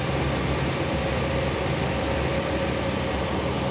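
2014 Ram 1500's 5.7-litre Hemi V8 idling steadily.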